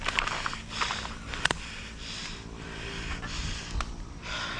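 A mountain biker breathing hard close to the microphone, quick breaths about two a second, with two sharp clicks, one near the middle and one near the end.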